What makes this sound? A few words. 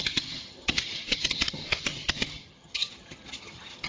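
clay pot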